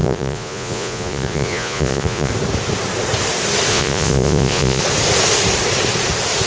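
Wind buffeting the microphone over the rush of sea water around a sailboat under way, swelling louder partway through.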